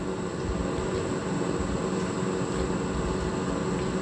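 Steady room noise between spoken lines: a constant low hum and hiss with a faint thin high whine, and no distinct sound events.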